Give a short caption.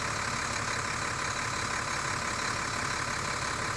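Idling vehicle engines make a steady drone.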